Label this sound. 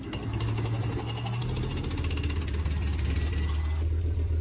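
vehicle engine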